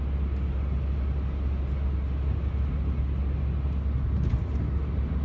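Steady road and engine noise inside a moving car's cabin at cruising speed, mostly a low rumble with tyre hiss over it.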